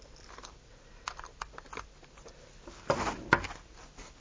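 Small clicks and scrapes of a small Phillips screwdriver working the body screws of a model locomotive, with a louder clatter and a sharp click about three seconds in.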